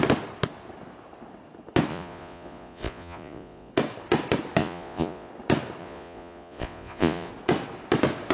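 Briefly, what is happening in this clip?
Aerial firework shells bursting in quick clusters of sharp bangs, several at a time.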